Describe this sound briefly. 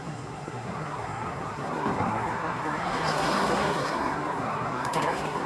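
A car passing by on the street.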